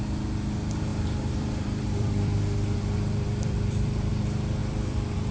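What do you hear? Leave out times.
Steady low mechanical hum made of several held tones, engine-like.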